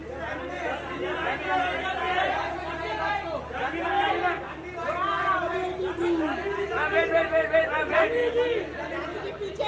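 Several voices calling out and talking over one another, the way photographers call to someone posing for them, in a large hall.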